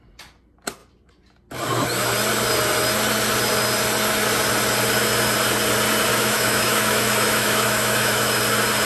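A roughly 30-year-old countertop blender, blending a liquid egg and cheese mixture. After a single click about half a second in, it switches on about one and a half seconds in and runs loud and steady for about seven seconds, then is switched off near the end, its motor winding down in pitch.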